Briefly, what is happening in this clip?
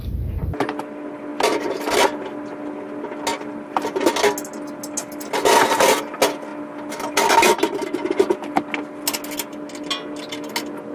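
Clicks, knocks and short metal clattering from a wood stove insert's surround panel and parts being handled, over a steady low hum. There are several sharper rattles.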